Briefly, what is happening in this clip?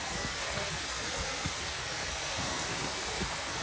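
Waterfall pouring into a rocky pool, a steady full rush of falling water.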